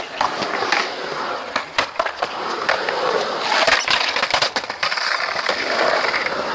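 Skateboard rolling on a concrete mini ramp, wheels hissing over the surface, with repeated sharp clacks of the trucks and board hitting the coping and concrete. The loudest clatter comes a little past the middle.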